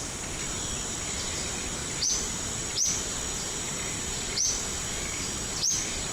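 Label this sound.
bird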